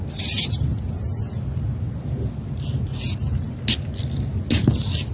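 Handling noise from a telescopic tenkara rod being pulled out and its line worked by hand close to the microphone: several short, faint, hissy rustles and scrapes, one every second or so.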